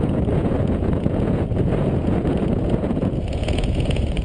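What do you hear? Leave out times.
Airflow buffeting an action camera's microphone in paraglider flight: a steady, loud, low rush of wind noise.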